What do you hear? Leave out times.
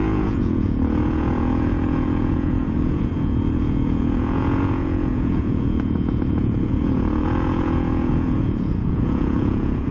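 Suzuki DR650SE single-cylinder dual-sport engine running under way, its revs rising and falling several times as the throttle is opened and eased off, with wind noise over the helmet microphone.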